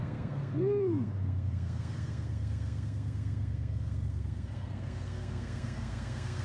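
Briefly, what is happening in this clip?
1972 Ford F600 dump truck idling with its bed raised to dump gravel.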